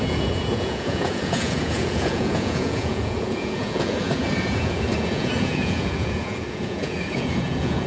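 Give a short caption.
Rajdhani Express coaches passing close by: a loud, steady rumble of steel wheels on the rails with clickety-clack over the rail joints and a few faint wheel squeals.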